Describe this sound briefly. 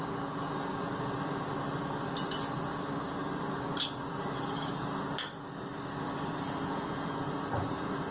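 Steady hiss with a low hum from a pan of ghee heating on an electric hot plate.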